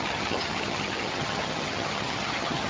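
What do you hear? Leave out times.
Rain falling steadily on pavement, gravel and foliage, with scattered sharp taps of drops landing close by.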